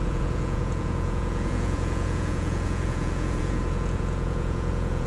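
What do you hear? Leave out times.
Boat engine running steadily: a deep, even drone with a constant hum above it.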